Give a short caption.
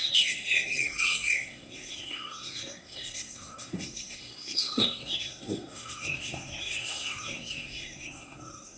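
Rose-ringed parakeets calling.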